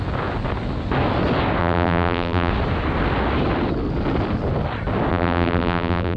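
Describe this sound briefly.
Wind rushing over the microphone of a skier going downhill at speed. It is loud and steady, dipping briefly a few times.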